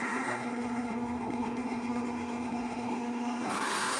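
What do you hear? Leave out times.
Drill press motor running with a steady hum.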